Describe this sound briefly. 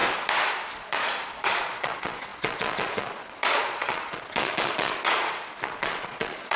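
Chef's knife chopping garlic on a cutting board.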